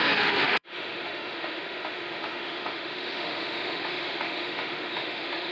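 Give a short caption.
Street traffic noise.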